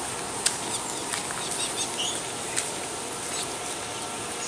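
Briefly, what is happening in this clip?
Steady background hiss with faint, scattered bird chirps and a few sharp clicks.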